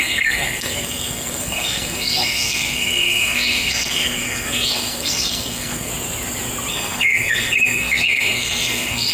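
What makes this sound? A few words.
bird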